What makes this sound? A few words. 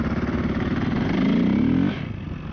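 dirt bike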